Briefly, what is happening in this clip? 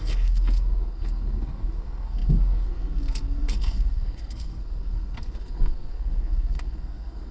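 Steady low rumble of a car's engine and tyres heard from inside the cabin while driving slowly, with scattered short clicks and rattles.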